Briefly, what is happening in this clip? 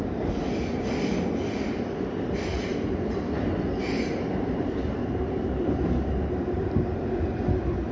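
New York City subway car running at speed, heard from inside the car: a steady low rumble of wheels on rail, with scattered sharp clicks throughout.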